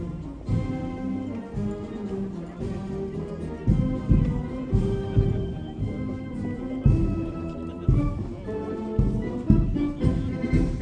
Court-St.-Étienne, Belgique - Franco-Belge Ceremony
A ceremony called Franco-Belge (France-Belgium), honoring the memory of the Bruile-Saint-Amand French fighters deceased at Court-St-Etienne. Fanfare is playing Brabançonne and Marseillaise, the two hymns.
Court-St.-Étienne, Belgium, 19 May